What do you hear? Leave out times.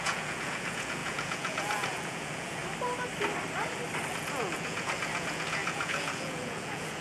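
Indistinct voices of people nearby over a steady low hum and background noise.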